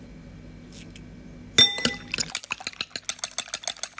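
Eggs beaten with a utensil in a bowl: one sharp, briefly ringing clink against the bowl about two seconds in, then a fast run of light clinks as the egg, water and salt mixture is whisked.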